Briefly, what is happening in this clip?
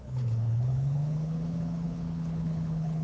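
Off-road SUV's engine held at high revs as it drives hard through boggy, grassy ground.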